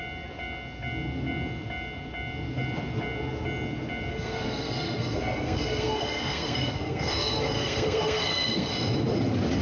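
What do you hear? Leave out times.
Kyoto Municipal Subway 20 series electric train passing close by on a sharp curve, its wheels squealing against the rails amid the clack of wheels over the track.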